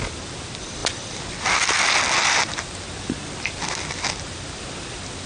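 Parakeet (budgerigar) bathing in a small glass of water: a burst of splashing and wing-fluttering about a second long near the middle, with a sharp click just before it and a few light ticks afterwards.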